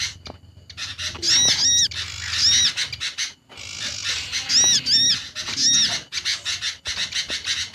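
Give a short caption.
Bird-lure recording of a mix of small garden birds calling, blending olive-backed sunbird, prinia and sooty-headed bulbul calls. Harsh, arched squawking notes come in twos and threes, repeating in a loop, with thin high chips between them.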